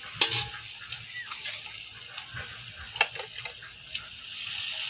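Hot oil sizzling around boiled eggs frying in a large kadai, with a few sharp clinks of the ladle against the pan. The sizzle grows louder near the end as ladlefuls of pepper masala go into the hot oil.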